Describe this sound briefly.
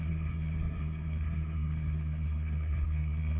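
Single-engine light aircraft's piston engine and propeller droning steadily in flight, heard inside the cockpit.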